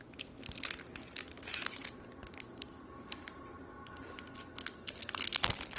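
Foil trading-card booster pack wrapper crinkling, with irregular sharp crackles, as fingers pick at and bend its sealed top, trying to tear it open.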